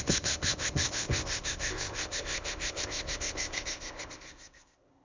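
Emery paper rubbed by hand on the metal face of an AC compressor's clutch plate: quick, even, rasping scrubbing strokes that clean and key the surface before the clutch is refitted. The rubbing fades out near the end.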